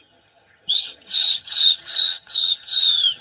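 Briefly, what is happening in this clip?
Loud, shrill human whistling to a flock of pigeons in flight.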